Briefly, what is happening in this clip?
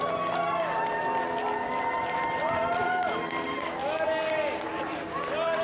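Excited sled dogs yelping and barking in repeated short rising-and-falling calls as a team runs past, with spectators' voices mixed in.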